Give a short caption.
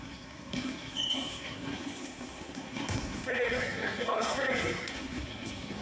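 Children shouting to each other in a reverberant gym, with a soccer ball being kicked and bouncing on the hardwood floor. Short high squeaks of sneakers on the wood are heard throughout.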